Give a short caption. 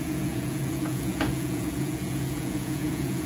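Chicken pieces bubbling and sizzling in liquid in a stainless-steel frying pan, over a steady low hum. There are a couple of faint ticks late on.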